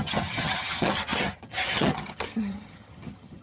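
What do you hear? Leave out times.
Cardboard box and styrofoam packing being handled: scraping, rustling and light knocks as hands dig through the carton.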